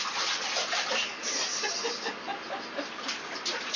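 Water splashing and sloshing in a small bathtub, in uneven bursts, with a brief louder hissing gush a little past a second in.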